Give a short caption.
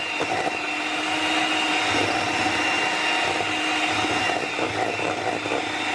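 Electric hand mixer running at a steady speed, its twin beaters whisking egg whites into foam in a stainless steel bowl.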